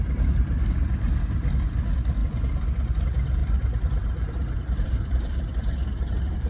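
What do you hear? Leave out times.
A 1944 Grumman Goose's twin Pratt & Whitney R-985 radial engines running as the amphibian taxis, a steady low rumble.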